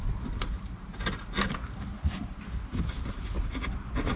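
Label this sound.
hand tool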